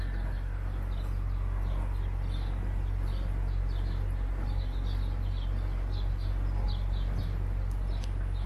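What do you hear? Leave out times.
A boat motor drones steadily and low.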